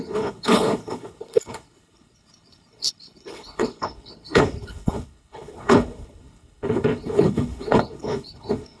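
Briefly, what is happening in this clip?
Irregular knocks and clicks, in clusters, as a cloth-padded wooden stick is levered against the inside of a Volvo V70's steel front wing to push out dents. Small birds chirp throughout.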